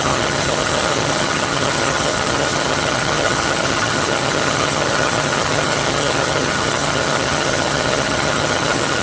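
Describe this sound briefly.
2011 Cummins QSB6.7 inline-six turbo diesel running steadily at idle, with no change in engine speed.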